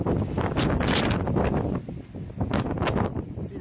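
Wind buffeting the camera microphone in gusts, a rough rumbling noise that is strongest in the first two seconds and eases after that.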